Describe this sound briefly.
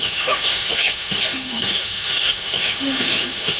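Spatula stirring and scraping eggplant pieces and neem leaves as they fry in mustard oil in a metal kadai, working in the ginger-garlic paste. A steady sizzle runs under frequent, irregular scrapes and knocks against the pan.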